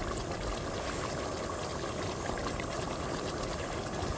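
Portable gas stove burner hissing steadily under a pot of simmering curry.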